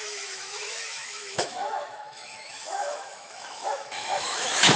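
Arrma Typhon 6S RC truggy's brushless electric motor whining, its pitch rising and falling with the throttle. A sharp knock about one and a half seconds in as the airborne truck lands, and a louder one near the end.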